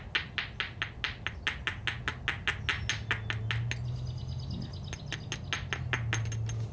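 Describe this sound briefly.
A stone biface's edge being abraded with a stone to prepare a striking platform.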